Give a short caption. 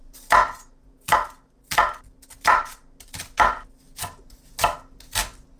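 Kitchen knife chopping food on a cutting board in irregular strokes.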